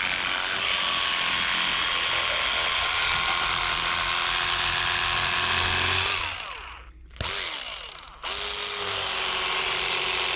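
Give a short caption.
Electric fillet knife running as it cuts a black crappie, its motor giving a steady hum.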